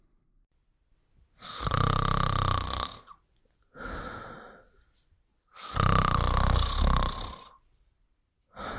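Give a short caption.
A man snoring in deep sleep with his mouth open.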